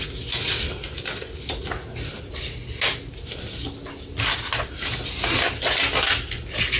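Paper banknotes rustling and flicking as a handful of bills is fanned and sorted by hand: a faint, uneven run of crisp paper rustles with a sharper snap about two and a half seconds in.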